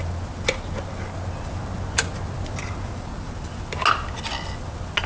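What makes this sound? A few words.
metal parts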